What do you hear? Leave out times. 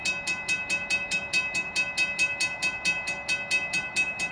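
Railroad grade-crossing warning bell ringing in rapid, even strikes. It switches on suddenly as the train approaches and rings on steadily at the same pitch.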